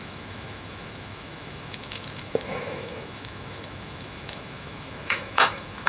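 Mostly quiet, with a few faint ticks midway, then two sharp clicks close together about five seconds in and a smaller one just after, from makeup tools and containers being handled and set down.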